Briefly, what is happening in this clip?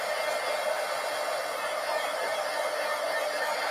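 Marvy Uchida embossing heat gun blowing steadily, a constant whooshing fan and air noise, drying wet matte medium on a paper collage.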